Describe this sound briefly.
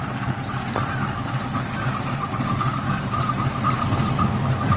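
CC 201 diesel-electric locomotive approaching at low speed, its diesel engine a steady low drone that slowly grows louder.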